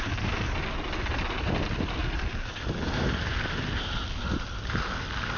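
Wind buffeting the microphone over the steady rolling rush of mountain bike tyres on a packed dirt and gravel trail during a fast downhill descent.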